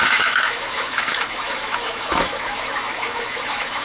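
Small plastic tool packaging handled by hand: a quick run of clicks and rattles at the start, then a single sharp knock about two and a half seconds in.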